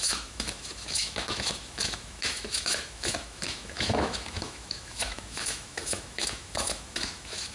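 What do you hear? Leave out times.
A deck of oracle cards shuffled by hand.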